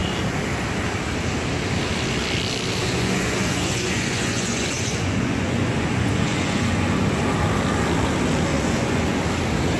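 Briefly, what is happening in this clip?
City street traffic noise: a steady wash of passing vehicles and engines.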